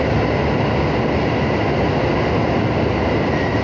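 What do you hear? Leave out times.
Steady running noise of a JR 221-series electric train heard from inside the passenger car: wheels on rail with an even rumble and a faint steady high whine, the train running at reduced speed.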